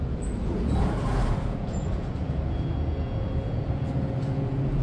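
Steady rumble of road traffic, swelling briefly about a second in.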